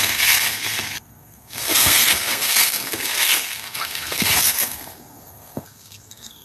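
Footsteps crunching through dry leaves and pine needles, a few irregular steps, then near quiet for the last couple of seconds.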